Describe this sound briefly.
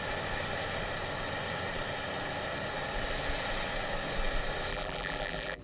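Hand-held gas torch flame hissing steadily as it heats rusted wheel-hub bolts to free them.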